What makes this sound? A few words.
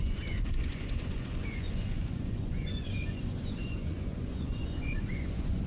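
bird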